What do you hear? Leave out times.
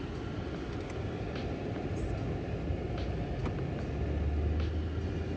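Road and engine rumble inside a car's cabin as it is driven.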